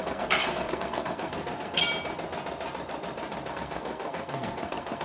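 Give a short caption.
CNY E960 computerized embroidery machine stitching steadily, a fast even needle rhythm.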